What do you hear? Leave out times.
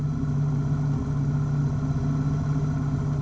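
Yamaha Virago XV250 V-twin engine running as the motorcycle goes down in a low-speed crash.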